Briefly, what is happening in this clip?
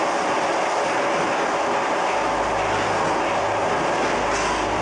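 ED9M electric multiple-unit train running on the rails: loud, steady rail noise.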